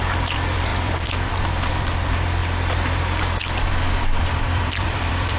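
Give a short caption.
Close-miked chewing.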